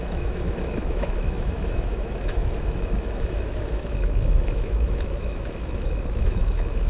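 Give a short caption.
Wind buffeting the microphone of a camera on a moving bicycle, a steady low rumble.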